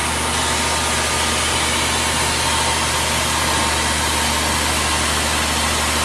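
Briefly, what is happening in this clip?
Diesel engine of a 1994 Ingersoll-Rand T3W truck-mounted drill rig running steadily at constant speed, driving the hydraulics as the mast is raised, with a steady hiss over it.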